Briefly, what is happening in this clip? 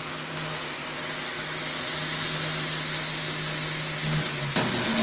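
Handheld electric angle grinder running at speed, used as a makeshift sharpener to grind a TIG tungsten electrode against its disc. It makes a steady hissing grind over a constant motor hum, which starts abruptly.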